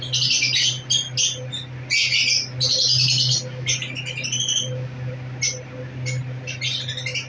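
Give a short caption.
Caged lovebirds chirping.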